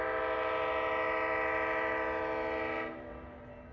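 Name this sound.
train horn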